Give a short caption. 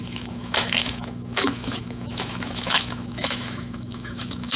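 Plastic photocard sleeves and binder pages being handled: irregular crinkling and short rustles with light taps.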